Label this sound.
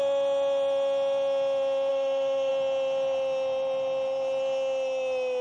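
commentator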